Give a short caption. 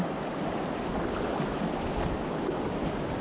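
River whitewater rushing and splashing steadily, with wind buffeting the microphone.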